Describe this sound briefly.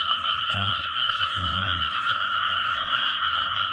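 A chorus of frogs calling: a dense, steady high-pitched drone of many callers.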